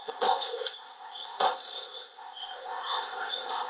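A knife chopping through a flathead fish into slices: two sharp chops about a second apart.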